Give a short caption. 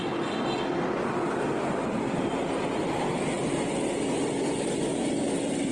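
Steady loud rush of wind on the microphone with tyre and road noise, from a sports bicycle ridden at speed.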